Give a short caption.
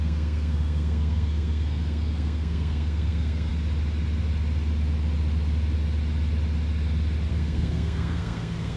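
Single-engine light aircraft's piston engine and propeller droning steadily inside the cockpit.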